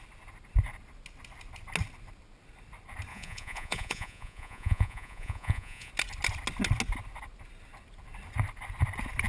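Paintball markers firing during a game: scattered sharp pops, some single and some in quick strings, with a close burst of shots about five and a half to six and a half seconds in.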